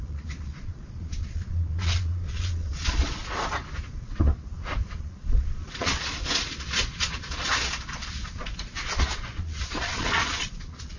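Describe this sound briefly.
Things being handled in cardboard boxes: rustling of cardboard and plastic with scattered knocks and clicks.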